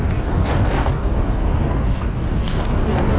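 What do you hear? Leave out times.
Seawater sloshing and lapping against an action camera held at the surface, with a steady low rumble of water and wind on the microphone and scattered sharp little splashes.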